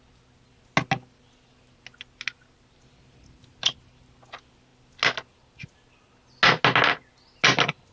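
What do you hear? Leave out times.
Hand work with small wooden handle blanks and a steel bayonet hilt on a concrete surface: scattered short knocks, taps and brief scrapes as the pieces are set down, moved and picked up. A faint steady hum lies underneath.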